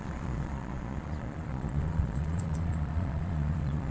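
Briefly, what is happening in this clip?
A car's engine and road noise heard from inside the cabin while driving.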